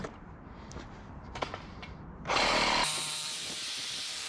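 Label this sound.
power tool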